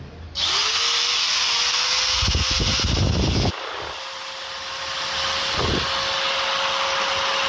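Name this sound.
angle grinder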